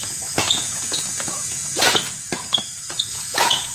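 Badminton rally: four sharp racket-on-shuttlecock hits, roughly one to one and a half seconds apart, with short high shoe squeaks on the court surface between them.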